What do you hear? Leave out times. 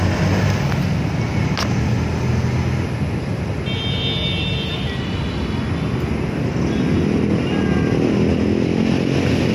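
Street traffic: a steady low rumble of passing vehicles.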